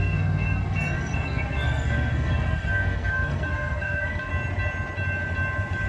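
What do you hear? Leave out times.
Passenger train rumbling through a grade crossing while the crossing bells ring with steady tones overhead.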